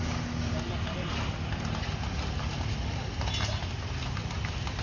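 Busy street noise: a steady low rumble of idling vehicle engines and traffic, with faint voices in the background.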